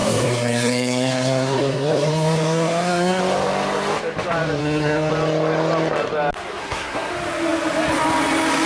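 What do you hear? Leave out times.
Hillclimb race car engines, one car after another, revving hard through a hairpin. The engine pitch climbs as each car accelerates and drops as it lifts off, over and over.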